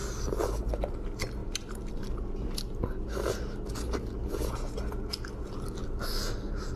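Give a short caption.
Close-miked biting, chewing and lip-smacking of spicy crayfish tails in sauce: many short clicks and smacks over a steady low hum.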